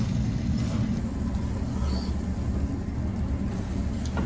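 Steady low rumble of ventilation at a charcoal tabletop yakiniku grill, its extraction fan drawing air and smoke down through the slotted rim of the roaster.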